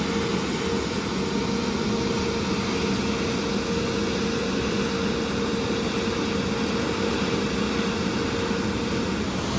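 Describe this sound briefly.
Bucher Municipal V65 mechanical road sweeper at work: a steady engine and machinery drone with a faint constant whine, over the rushing scrub of the spinning channel brush and water spray on the road.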